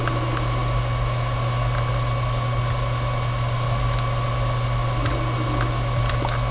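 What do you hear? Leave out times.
A steady low hum with a thin steady tone above it, with a few faint computer mouse clicks as menu items and drop-down lists are picked.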